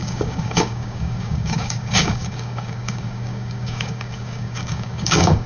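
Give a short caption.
Padded paper mailer envelope being handled and torn open.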